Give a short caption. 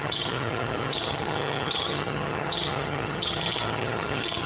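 Field ambience.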